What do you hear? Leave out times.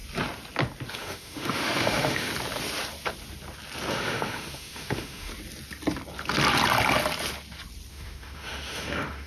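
Soaked, mushy bar soap being worked and lathered with water into thick foam.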